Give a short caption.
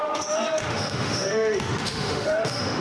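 Live indoor basketball play on a gym floor: the ball bouncing, sneakers giving many short squeaks, and players' voices calling out. The hall's echo carries it all.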